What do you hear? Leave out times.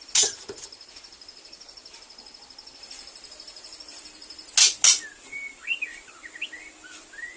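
Female white-rumped shama (murai batu) making soft short chirps and a falling whistled note.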